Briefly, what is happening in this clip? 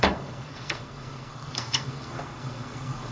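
Dillon Super Swage 600 being worked by hand on 5.56 military brass: irregular metallic clicks and knocks from the lever and cradle as each case is swaged to remove its primer pocket crimp, with brass cases clicking as they are handled. A low steady hum runs underneath.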